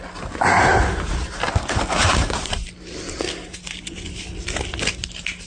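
A cosmetic mask sachet and its cardboard advent-calendar packaging being handled. There is a crinkly rustle about a second in, then a few sharp clicks and taps.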